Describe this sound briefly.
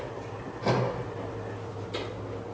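Spatula knocking and scraping in a frying pan on a gas hob: a few light knocks.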